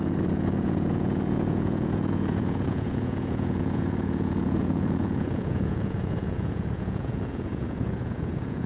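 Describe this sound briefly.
Yamaha Road Star V-twin cruiser motorcycle running at road speed with wind noise.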